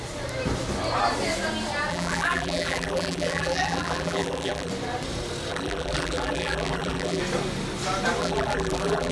Apulo, Cundinamarca, Colombia - Apulo Marketplace
Sound-walk through Apulo's streets. The recording was taken the morning after the local feasts and a hangover silence or a tense stillness can be perceived on the audio file. The journey begins on a small shop, take us across a couple of commercial streets and finally arrives to the marketplace.
6 January 2013